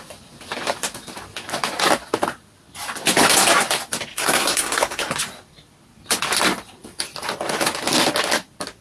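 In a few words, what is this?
plastic bag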